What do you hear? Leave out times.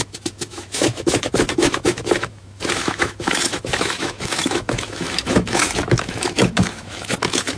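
Hands squeezing and kneading slime, with dense crackling and popping clicks from thick green foam slime.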